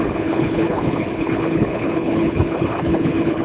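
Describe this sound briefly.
Running noise of a moving road vehicle, heard from on board: a steady engine or motor hum over a rushing noise.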